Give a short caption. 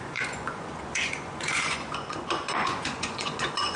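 Kitchen prep sounds: scattered single knocks and clinks of a knife, cutting board and glass bowls.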